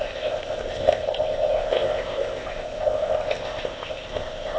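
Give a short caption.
Pool water heard from underwater through an action camera's housing.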